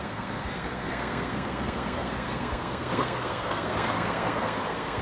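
Sea waves breaking and washing over a rocky, stony shoreline: a steady rush of surf.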